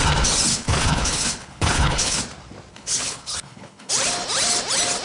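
Hobby servo motors of a homemade Arduino haircutting robot whirring and grinding in short irregular bursts as they swing a pair of scissors. From about three and a half seconds in, a steadier buzz with repeating rises and falls in pitch.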